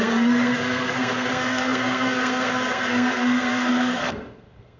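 Cosori countertop blender running at speed, blending walnuts, hemp seeds and water into walnut milk: a steady motor hum that cuts off about four seconds in.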